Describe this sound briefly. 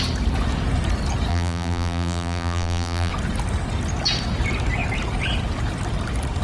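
A creek's water trickling and flowing steadily.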